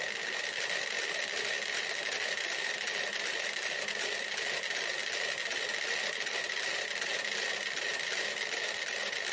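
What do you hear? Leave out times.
About thirty small mechanical pendulum metronomes ticking together out of step, their clicks running into one dense, steady clatter.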